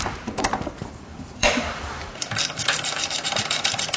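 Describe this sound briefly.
Ratcheting wrench clicking in rapid runs, several spurts of fast ticks, as the bolts of the tractor's TCM bracket are tightened. It follows some light handling knocks and a single thump.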